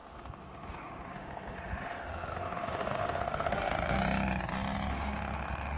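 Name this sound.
model aeroplane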